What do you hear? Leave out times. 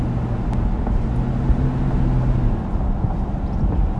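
Vehicle engine hum with steady road noise, heard from inside the moving vehicle.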